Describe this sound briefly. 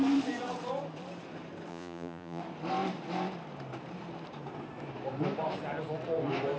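Rallycross car engines revving hard at speed, the engine note rising and falling over and over as the cars accelerate, lift and change gear on a loose gravel track.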